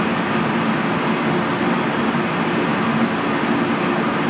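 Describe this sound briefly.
Running noise of a JR Central 373 series electric multiple unit heard from inside the passenger car: a steady noise of wheels on rail and running gear. A thin, high, steady tone sits over it.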